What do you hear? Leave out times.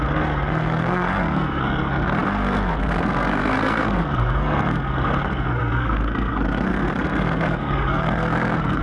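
Yamaha dirt bike engine under throttle on an uphill trail climb, its pitch rising and falling over and over as the rider rolls on and off the gas and shifts.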